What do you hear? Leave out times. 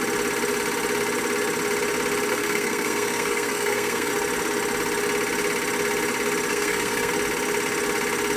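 Steady mechanical whirring hum with a constant tone, unchanging throughout: the running noise of a film projector.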